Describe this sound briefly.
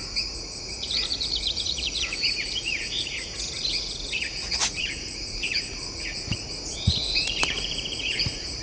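Insects chirring steadily in high, even tones.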